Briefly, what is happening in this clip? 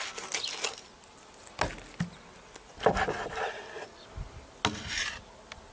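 Knife cutting raw chicken on a wooden chopping board: sharp taps of the blade on the board among wet slicing and rubbing of skin and meat.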